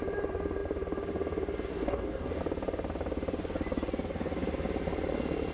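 UH-60 Black Hawk helicopter flying low past: fast, even rotor chop over a steady turbine whine and deep rumble, growing slightly louder near the end.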